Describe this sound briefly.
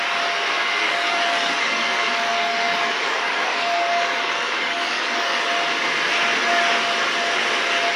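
Steady machine noise: an even whirring hiss with a steady mid-pitched whine over it.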